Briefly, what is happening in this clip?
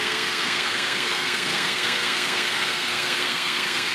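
Rotary converter, the spinning machine that converts AC to DC for traction power, running with a steady loud whir and hiss, a constant hum tone and a fainter tone slowly rising in pitch.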